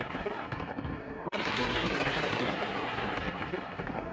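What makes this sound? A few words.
thunder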